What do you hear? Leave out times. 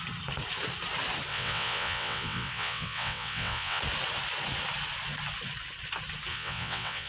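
Rustling vegetation over a steady hiss, broken by a few sharp snaps and cracks: an Asian elephant feeding on forest plants.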